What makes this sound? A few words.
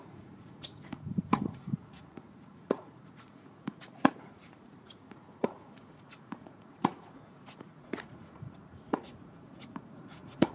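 tennis ball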